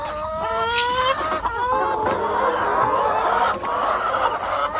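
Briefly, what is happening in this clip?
A flock of brown laying hens clucking and calling together, many overlapping calls.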